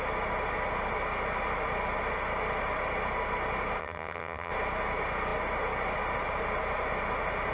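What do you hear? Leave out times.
Semi truck's diesel engine idling while parked, heard inside the cab: a steady, even hum and hiss with a few held tones.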